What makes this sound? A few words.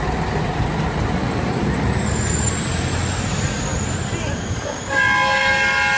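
vehicle horn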